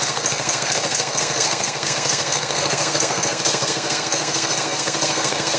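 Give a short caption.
Horizontal band sawmill and its belt-driven machinery running steadily: a fast, even clatter over a steady hum.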